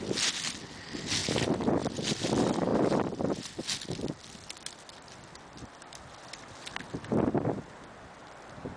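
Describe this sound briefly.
Wind gusting on the microphone in irregular bursts over a steady windy hiss.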